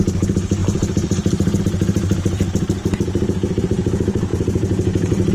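A motorcycle's single-cylinder four-stroke engine idling steadily through a loud aftermarket exhaust with a mesh-insert silencer tip. The exhaust gives an even, rapid train of pulses that holds at one pitch.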